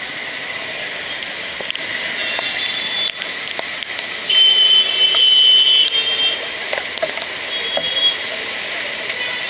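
Rainy street traffic: a steady wash of rain and engine noise, with high-pitched vehicle horns honking several times, the loudest and longest about halfway through, lasting roughly two seconds.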